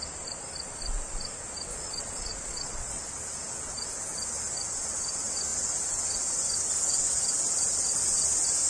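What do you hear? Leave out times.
Crickets chirping in a regular, evenly spaced rhythm over a steady high insect chorus, with a few brief low thuds.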